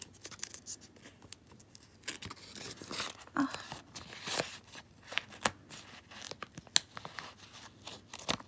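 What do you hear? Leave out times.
Stickers being peeled off their backing sheet and paper sheets handled.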